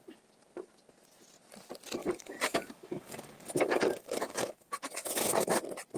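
Wall tiling work: irregular scrapes and knocks of a hand trowel working tile mortar, starting about one and a half seconds in and loudest around three and a half seconds in.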